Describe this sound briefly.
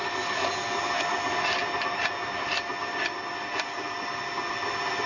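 Electric winch running, its motor and reduction gearbox giving a steady mechanical hum with several constant whining tones as steel wire rope winds onto the drum. Light sharp clicks come now and then over the hum.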